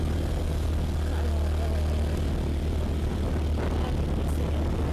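A vehicle engine running steadily and loud, with a deep low hum.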